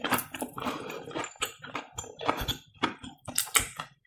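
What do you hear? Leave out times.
Close-up eating sounds of breaded fried cheese: the crumb crust crackles and crunches under the teeth.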